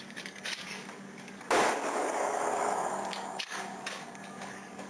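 A single handgun shot about two seconds in, sharp and loud, with a long echo in the indoor range fading over about two seconds. A few light metallic clicks of the pistol being handled come before and after it.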